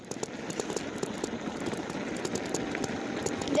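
Bicycle rolling over a rough, bumpy road: a steady tyre rumble with many small irregular rattles and knocks as the bike and the handheld phone jolt.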